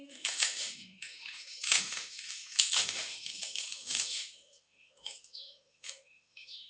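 Kitchen knife cutting through crisp green vegetable stalks on a wooden cutting board: a quick run of crunchy cuts that stops about two-thirds of the way in.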